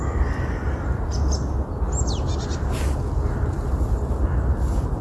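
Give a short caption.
Tits giving a few short, high, thin calls, some sliding down in pitch, over a steady low rumble.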